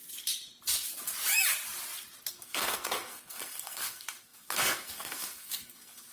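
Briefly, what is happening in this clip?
Bubble wrap being cut open and pulled back off a long rifle: irregular bursts of plastic crinkling and rustling, with quieter handling between them.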